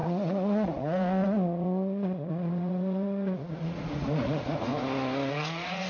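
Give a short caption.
Rally cars, among them a Ford Fiesta R2 and a Mini John Cooper Works WRC, driven flat out past the microphone one after another. Engines rev hard, rising and falling through quick gear changes and lifts, with tyre and loose-surface noise as they slide through the corners.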